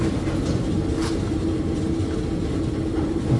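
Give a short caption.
A steady low mechanical hum, with a few faint knocks.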